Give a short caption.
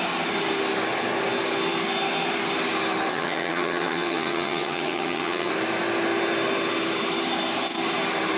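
Carpet Pro commercial upright vacuum running as it is pushed over carpet: a steady motor whine over the rush of air, with a few brief ticks.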